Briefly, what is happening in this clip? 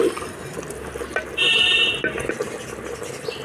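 A metal slotted spoon stirring chicken and onions in an earthenware pot, with a run of sharp clinks and a longer scrape against the clay.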